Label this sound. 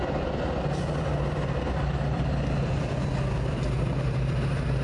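commuter train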